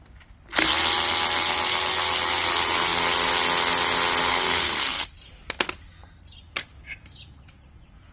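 Cordless electric ratchet running steadily for about four seconds as it backs out an E14 Torx bolt, its pitch sinking as the motor stops; a few light clicks follow.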